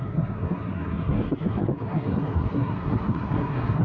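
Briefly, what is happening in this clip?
A moving car's steady road and engine noise, with wind rushing over the microphone at the car's side window and a faint steady whistle running through it.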